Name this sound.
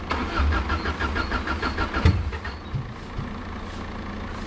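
car starter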